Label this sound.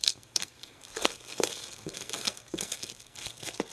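shrink wrap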